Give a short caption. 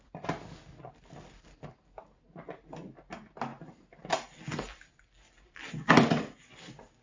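Hands working a plastic snowmobile tail light assembly into its mount: irregular plastic knocks, clicks and scrapes.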